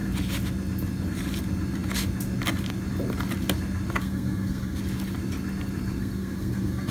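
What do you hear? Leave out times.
A steady low hum, with faint scattered clicks and rustles from hands moving over a plastic tub of substrate.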